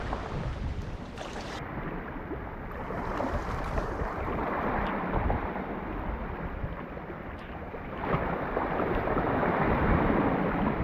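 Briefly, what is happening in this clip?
Sea waves washing against concrete breakwater blocks, rising and falling in swells, with gusts of wind buffeting the microphone.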